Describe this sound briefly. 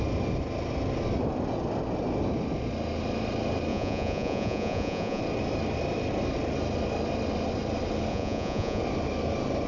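ATV engine running at a steady trail-riding speed. It is a continuous drone with faint, steady whining tones above it.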